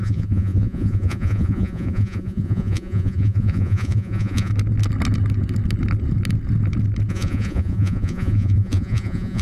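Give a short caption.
Mountain bike riding fast down a rough dirt trail, picked up close on the handlebars.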